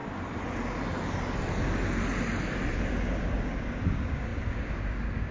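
A passing vehicle: its rushing noise and low rumble swell over the first two seconds and then hold steady.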